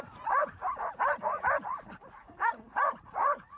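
Harnessed sled dogs standing halted in their traces, barking and yipping in a quick string of short, high barks that rise and fall in pitch, two or three a second, with a brief pause about halfway through.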